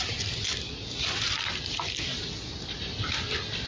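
Dry leaves and grass rustling and crackling underfoot as someone moves through undergrowth, in irregular bursts with a few sharp crackles.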